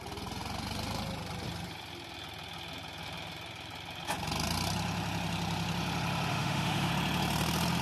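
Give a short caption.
John Deere 5310 tractor's three-cylinder diesel engine working under load as it pulls a two-bottom mouldboard plough deep through the soil.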